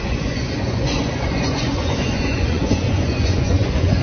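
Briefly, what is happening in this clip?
A train rolling past on the rails: a steady rumble with rail clatter and a high wheel squeal running through it.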